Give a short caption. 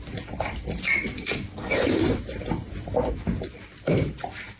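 Close-miked eating sounds: a metal spoon clinking and scraping in a plastic dessert tub, with wet chewing and slurping of a fruit and taro-ball dessert, in irregular bursts.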